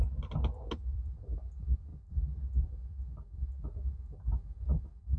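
Irregular low thumping and rustling from a clip-on microphone rubbing against a sweater while the gear knob is twisted back onto the shift lever, with a few light clicks mixed in.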